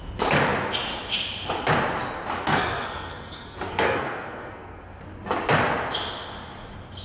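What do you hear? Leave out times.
Squash rally.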